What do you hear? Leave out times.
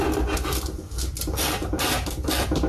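Rotary cutter blade rolling along the edge of a metal ruler, slicing through a paper template and the T-shirt fabric beneath, in a run of short scraping strokes.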